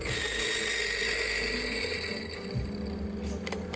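Mahlkönig electric coffee grinder running for about two seconds as it grinds a dose of coffee into a dosing cup. It starts just after the beginning and cuts off a little past halfway.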